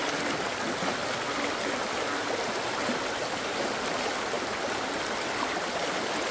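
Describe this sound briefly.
A flock of ducks quacking continuously in a dense chatter.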